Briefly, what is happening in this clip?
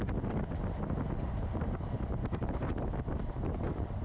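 Wind noise rushing over the microphone of a camera on a road bike riding at race speed, about 35 to 40 km/h, with tyre and road noise and scattered small ticks underneath.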